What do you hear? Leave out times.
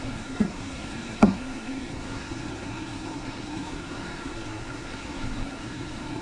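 Honiture Q5 robot vacuum running on its strong suction setting, a steady motor hum with a faint high whine over it. A few short clicks come and go as it works across the floor.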